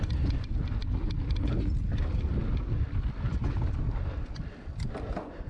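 Mountain bike being ridden: a steady wind rumble on the microphone, with frequent clicks and rattles from the bike over rough ground.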